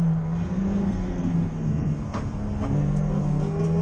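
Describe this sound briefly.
Ford Fiesta Zetec four-cylinder rally engine running hard at high revs, heard from inside the stripped, roll-caged cabin over road and tyre noise.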